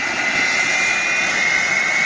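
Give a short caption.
Twin rear-engined jet airliner's turbofans running as it taxis past and turns to line up for takeoff.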